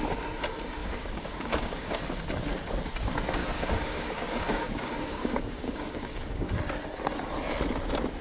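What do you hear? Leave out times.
Mountain bike rolling down a dirt singletrack, heard from a camera on the bike or rider: continuous tyre-on-dirt rumble and rattling of the bike over roots and bumps, with frequent sharp knocks.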